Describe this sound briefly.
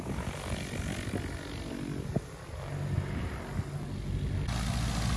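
Light-aircraft piston engines and propellers running on a grass field, a steady low drone. It cuts abruptly between engines several times.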